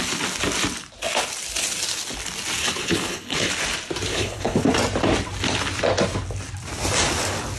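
Packaging crinkling and rustling as it is handled, with scattered light clicks and knocks; a sharp knock about five seconds in is the loudest.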